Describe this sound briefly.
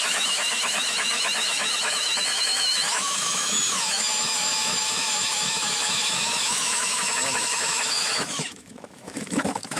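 Power drill spinning an ice auger through lake ice.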